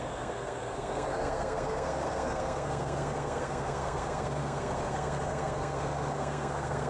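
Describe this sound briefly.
Allis-Chalmers 8050 tractor's 426 six-cylinder diesel running through a muffler eliminator instead of a muffler. It idles.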